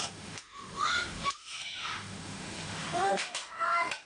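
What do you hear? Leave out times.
Cutlery and china plates clinking and scraping as food is served onto a dinner plate and dishes are handled: a string of short clatters and clinks, some ringing briefly.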